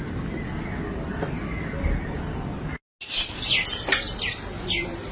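A steady low background noise, then, after a sudden cut, a flock of mynas calling loudly with many short, sharp, falling squawks and chatters.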